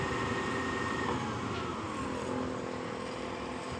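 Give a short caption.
Truck-mounted concrete pump's diesel engine and hydraulic pump running at raised speed with a steady high whine while the outrigger legs are worked.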